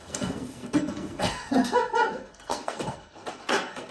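A person's wordless vocal sounds, then sharp knocks, the loudest about three and a half seconds in.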